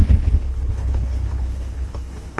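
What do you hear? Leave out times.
Motorcycle engine running steadily at low speed as the bike rolls over gravel.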